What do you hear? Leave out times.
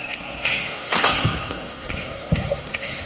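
Badminton rally: several racket hits on the shuttlecock.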